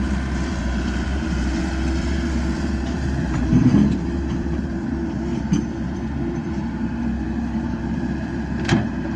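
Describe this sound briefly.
Komatsu PC78US mini excavator's diesel engine running steadily as it digs, with loud knocks and scrapes of the bucket in soil and stones.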